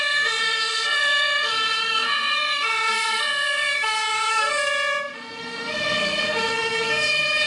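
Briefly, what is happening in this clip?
Road traffic noise.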